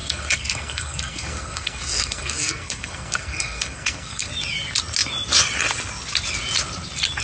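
Close-up eating sounds: chewing, with irregular sharp clicks and smacks from mouths and bamboo spoons as bamboo-cooked omelet is scooped and eaten, over a low steady rumble.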